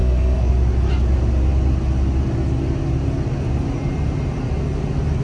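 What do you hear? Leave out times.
Inside a moving bus: a steady low engine and road rumble.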